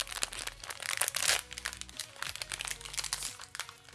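Foil blind-bag wrapper crinkling as it is handled and opened by hand: a dense run of crackles for about a second and a half that then thins out, with one sharp crinkle near the end.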